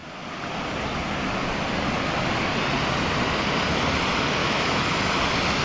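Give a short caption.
Waterfall.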